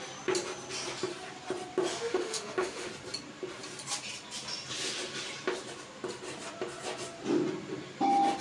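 Chalk writing on a green board: a run of short, irregular taps and scratchy strokes as letters are written, with brief squeaks. The strokes are louder near the end.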